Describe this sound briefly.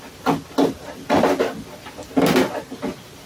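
Irregular knocks and clunks, about a dozen, like objects being handled and set down on a desk.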